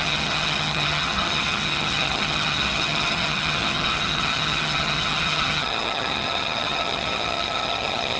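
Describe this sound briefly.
Steady, high-pitched whine of jet turbine machinery on an aircraft flight line.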